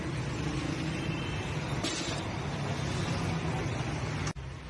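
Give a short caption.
Street noise.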